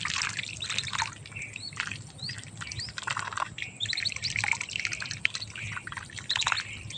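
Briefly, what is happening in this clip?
Lesser whistling duck ducklings peeping: a continual run of short, high, rising chirps. A steady high-pitched whine sounds in the background, breaking off and coming back several times.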